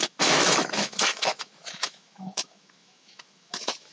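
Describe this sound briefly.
Packaging crinkling and rustling as yarn cakes are handled out of a cardboard box.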